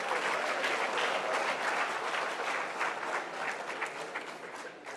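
Large audience applauding, a dense patter of many hands clapping that thins out and fades near the end.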